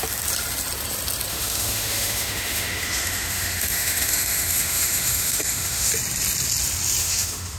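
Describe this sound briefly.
Traxxas TRX-4 RC crawler trucks rolling over dry leaves and loose stones, a steady crackle and patter of leaves under the tyres with small scattered clicks.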